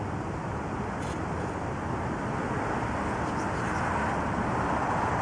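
Steady outdoor background rumble with no distinct events, swelling slightly louder toward the end.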